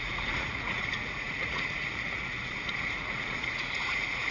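Water rushing and splashing along the hulls of a Tornado catamaran under sail, mixed with wind: a steady, even rush of noise.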